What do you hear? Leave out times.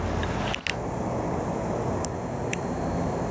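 Steady hum of distant town traffic, with a few short sharp clicks.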